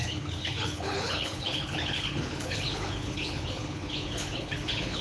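A flock of small caged fancy finches chirping busily, many short high calls overlapping, with some wing fluttering as a hand reaches into the cage.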